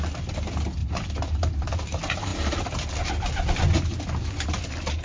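A flock of domestic pigeons in a small wooden loft cooing softly, with many small clicks and taps throughout.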